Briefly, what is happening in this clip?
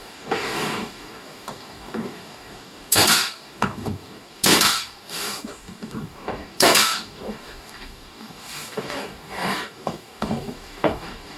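Bostitch pneumatic nail gun firing fasteners into a pine drawer box.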